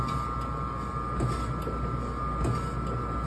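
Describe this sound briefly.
Electric deli meat slicer running with a steady hum and whine while ham is sliced.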